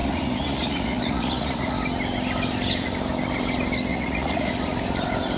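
Steady low outdoor rumble with a constant low hum underneath, and faint bird chirps scattered through it.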